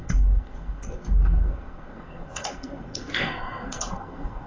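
Computer keyboard keystrokes and mouse clicks: about ten short, sharp clicks spaced irregularly, with a few soft low thumps, as a line of code is edited and the browser page refreshed.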